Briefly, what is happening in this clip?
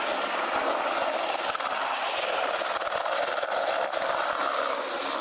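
Radio-controlled scale model helicopter flying low, its rotor and engine making a steady, loud sound.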